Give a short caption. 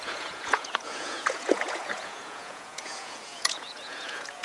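Water splashing as a hooked carp fights at the surface near the landing net.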